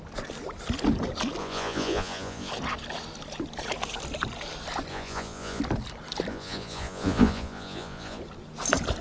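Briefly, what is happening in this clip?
Small waves lapping and slapping irregularly against a boat hull, over a faint steady low hum.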